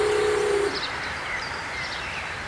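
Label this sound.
barrier motor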